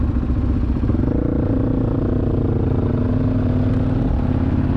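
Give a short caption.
Heavy adventure motorcycle's engine running under load on a dirt track, the revs climbing and dropping several times through the throttle and gear changes.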